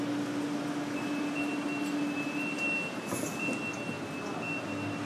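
Houston METRORail light rail train humming steadily, with a thin high whine that comes in about half a second in and stops shortly before the end. A brief knock sounds about halfway through.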